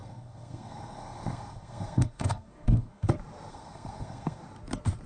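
A handful of knocks and thumps as the recording device is bumped and moved about. The loudest comes about three seconds in.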